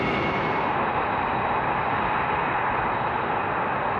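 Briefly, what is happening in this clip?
Jet engines of a formation of taxiing F-22 Raptors (Pratt & Whitney F119 turbofans), a loud steady jet noise with a high whine.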